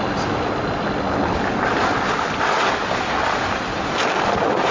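Car tyres rolling over packed snow and slush: a steady rushing, swishing noise that turns louder and more crackly about four seconds in.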